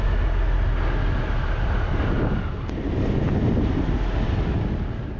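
Triumph Tiger 1200 three-cylinder engine running on the move, with wind rushing over the microphone. The engine note changes about two and a half seconds in, and the sound fades near the end.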